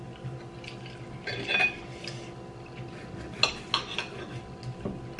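Steak knife and fork clinking and scraping on a plate as a steak is cut, in a few short clusters, the sharpest clink about three and a half seconds in. A faint steady hum lies underneath.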